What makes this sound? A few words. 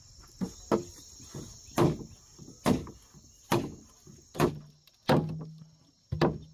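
tool strikes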